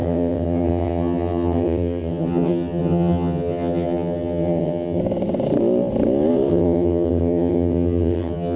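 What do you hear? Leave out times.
Kawasaki KX65 two-stroke motocross bike engine at race pace, heard from the onboard camera. It revs up and down repeatedly.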